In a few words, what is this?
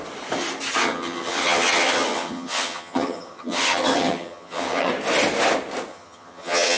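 roofing sheet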